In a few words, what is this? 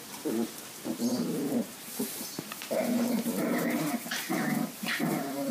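puppy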